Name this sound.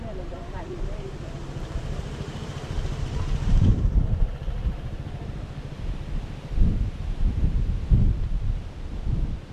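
scooter, wind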